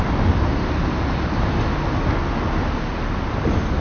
Santo Ildefonso, Portugal - Rua Formosa
Traffic jam.
Zoom H4n
Porto, Portugal, 8 December 2014